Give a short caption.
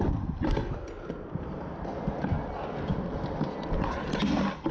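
Stunt scooter's wheels rolling over concrete, a continuous rolling noise broken by many sharp clacks and knocks of the deck and wheels hitting the ground on hops and landings.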